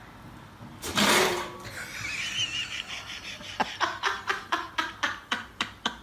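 A person laughing in a quick, even run of about a dozen short bursts, about four a second, over the second half. Earlier, about half a second in, there is a brief loud burst of noise.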